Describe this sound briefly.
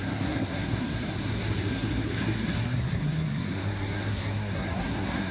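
A 4WD's engine running steadily as the vehicle wades through deep river water.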